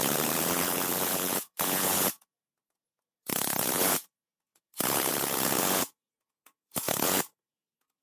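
Power wrench spinning a socket on the bolts of a Mitsubishi 4D56 diesel cylinder head, run in seven short bursts with pauses between them.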